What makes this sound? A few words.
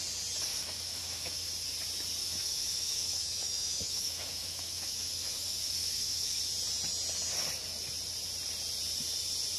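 insects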